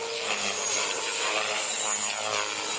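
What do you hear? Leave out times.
JR Forza 450 radio-controlled helicopter flying aerobatic manoeuvres: a continuous rotor and motor whine whose pitch keeps sweeping up and down as it manoeuvres.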